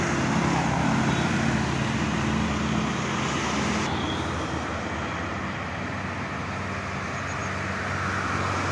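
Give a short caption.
Heavy diesel trucks passing one after another, engines running under load.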